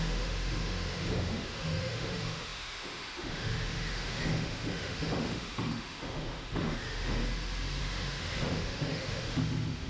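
Corded electric drill driving screws through Hardiflex fiber-cement board into metal tubular framing. It runs three times, each time rising to speed and holding a steady whine for two to three seconds, with scattered knocks between runs.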